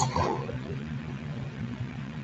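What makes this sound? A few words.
computer mouse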